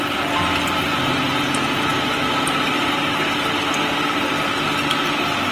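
Steady water-like bubbling hiss with a faint low hum from the running equipment of an indoor paludarium.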